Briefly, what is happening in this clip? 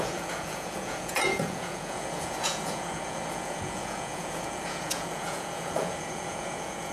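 Compressor running steadily, pumping air into a refrigerator's sealed system toward 100 psi to pressure-test a freshly brazed leak. A few light knocks sound over the hum.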